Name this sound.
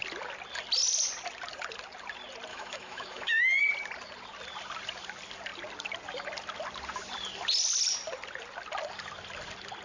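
bulbul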